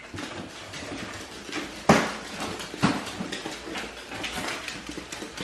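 Footsteps and irregular knocks on a hardwood floor, with the loudest thud about one and a half seconds in.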